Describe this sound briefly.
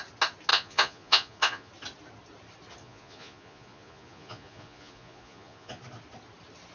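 Sharp taps of a tool on stone, most likely flat stones being tapped down into mortar.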